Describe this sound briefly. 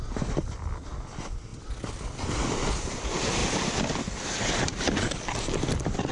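Skis scraping and sliding over crusty spring snow and brush while side-slipping into a steep, rocky entrance, with wind rumble on the microphone.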